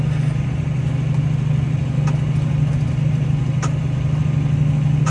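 Tractor engine running steadily under load while ploughing, heard as a constant low drone from inside the cab, with a few faint clicks.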